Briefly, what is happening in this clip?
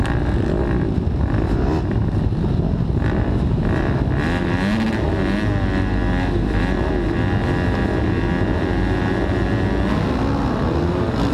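Motocross bike engines, led by the camera bike's own, running hard and revving. The pitch climbs and falls with the throttle.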